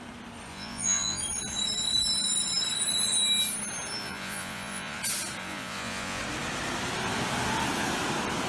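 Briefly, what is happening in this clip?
Front-loading garbage truck's diesel engine running and rising and falling in pitch as it drives.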